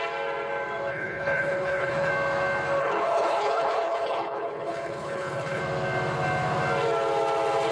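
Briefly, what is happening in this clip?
Norfolk Southern freight train led by an EMD GP60 and SD60 sounding its air horn, several tones at once, in long blasts with short breaks as it approaches.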